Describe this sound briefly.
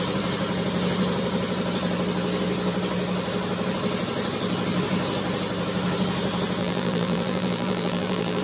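A steady machine hum with a constant high hiss, unchanging throughout.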